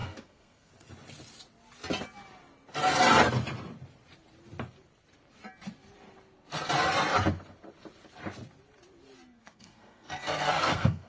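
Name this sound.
work strokes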